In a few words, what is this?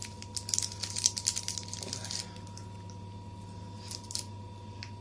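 candy wrapper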